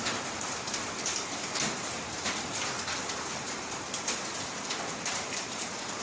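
Rain of mud, sand and small stones falling from a volcanic eruption: a steady hiss of falling grit with many irregular sharp ticks as pieces hit.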